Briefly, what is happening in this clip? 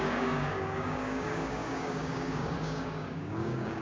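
Monster trucks' supercharged V8 engines racing, revving hard and easing off again and again, the pitch rising and falling.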